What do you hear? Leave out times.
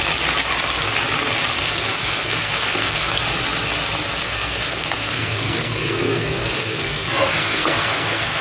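Pieces of beef sizzling in hot oil with fried onions as they are seared, stirred with a silicone spatula.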